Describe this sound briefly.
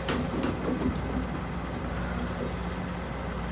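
Case CX210D excavator's diesel engine running steadily as the machine works, with sharp knocks from the bucket.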